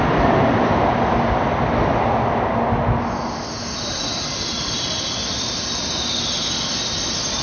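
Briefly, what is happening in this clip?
N700-series Shinkansen bullet train running slowly alongside the platform: a steady rumble of wheels and running gear with a faint hum.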